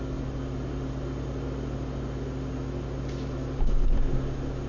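Steady low electrical hum of a room-mic recording, with a brief low thump about three and a half seconds in.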